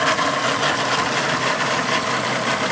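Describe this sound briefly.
Yamaha V6 150 Saltwater Series II two-stroke outboard idling steadily just after starting.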